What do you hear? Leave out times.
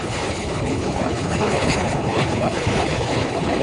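Electric commuter train running past at steady speed: continuous rumble of wheels on the rails.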